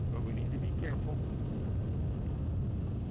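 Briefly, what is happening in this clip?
Kawasaki Z900RS Cafe's inline-four engine running at a steady cruise, with wind rushing over the helmet-mounted microphone as a low, even rumble.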